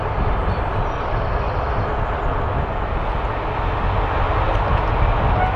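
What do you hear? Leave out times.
Diesel-hauled passenger train running slowly, with a steady engine rumble and the running noise of the coaches.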